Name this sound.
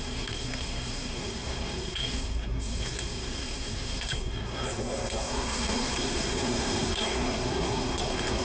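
socket wrench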